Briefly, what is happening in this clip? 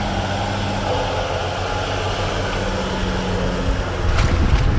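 Vehicle engines running at crawling speed on a rocky dirt trail: a steady low drone.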